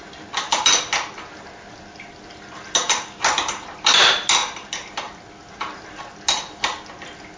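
Irregular sharp metal-on-metal clinks, each with a brief high ring, about ten in all and bunched in small clusters, over a steady machine-shop hum.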